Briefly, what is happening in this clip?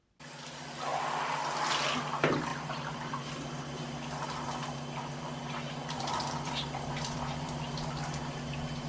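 Water running from a bathtub faucet as hair is washed under the spout.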